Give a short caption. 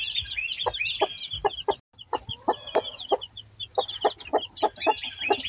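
Baby chicks peeping: many short, high chirps in quick succession. Their mother hen clucks among them in short, lower notes.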